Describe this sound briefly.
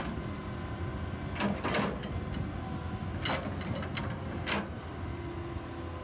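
Caterpillar 320 hydraulic excavator's diesel engine running steadily as the machine digs.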